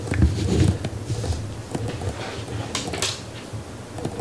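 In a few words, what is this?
cat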